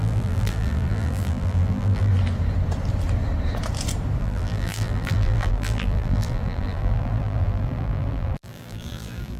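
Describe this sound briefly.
Footsteps scuffing and crunching on a concrete driveway over a steady low rumble of wind and handling on the microphone.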